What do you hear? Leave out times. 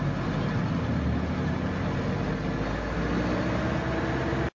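Bus engine and road noise heard from inside the cab while driving, loud and steady.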